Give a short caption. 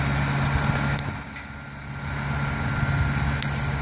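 Deutz Serie 5 5100 P tractor's diesel engine running steadily under load while pulling a cultivator through the soil.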